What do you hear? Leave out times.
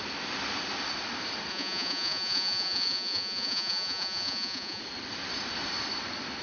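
Freight train hauled by an electric locomotive passing close at speed, its long string of covered wagons rumbling and clattering over the rails.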